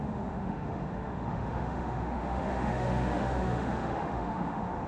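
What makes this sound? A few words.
vehicle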